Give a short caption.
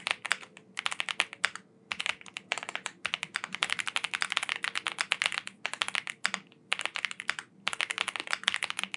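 Fast typing on a Mammoth 75 mechanical keyboard fitted with Aurora series Fog White switches.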